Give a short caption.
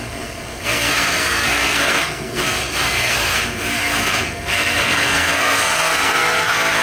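Electric bench buffer's motor running while a zinc-plated metal part is buffed on its wheel to bring up a shine.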